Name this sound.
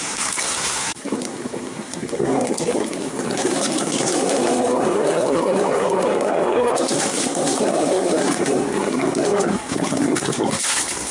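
river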